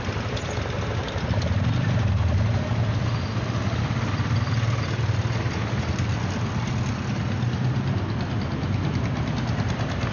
Soundscapes > Urban
JUEGO DE VOCES Y ECO EN EL TUNEL BAJO LA IGLESIA DE LOS DOLORES - TEGUCIGALPA
Voices playing games in a tunnel under the Los Dolores church